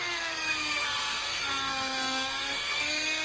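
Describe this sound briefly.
Hardwired Dremel-type rotary tool, with no speed control, grinding through a metal motor shaft with a small grinding wheel.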